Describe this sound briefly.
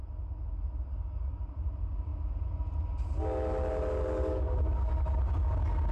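CSX diesel-hauled freight train passing close by.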